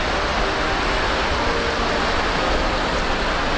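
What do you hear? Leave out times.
Small waves breaking and washing up on a sandy beach: a steady, even hiss of surf.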